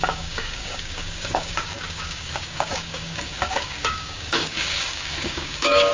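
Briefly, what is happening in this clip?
Raw shrimp sizzling in hot oil in a wok with shallots, garlic and chilli.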